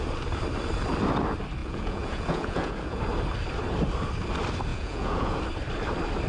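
Wind buffeting the camera microphone as a mountain bike rolls fast down a loose dirt trail, with steady tyre noise and a few brief clatters from the bike.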